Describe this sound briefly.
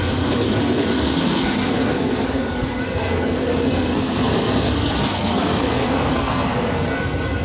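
Union Pacific autorack freight cars rolling past at close range: a steady rumble and clatter of steel wheels on the rail.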